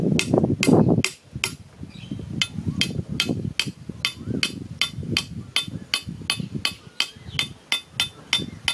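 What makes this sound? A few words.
machete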